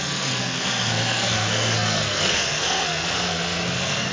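Limited pro stock pulling tractor's turbocharged diesel engine running flat out under full load as it drags the weight sled, pitch sagging about a second in, then climbing back and holding, with a heavy hiss over the engine note.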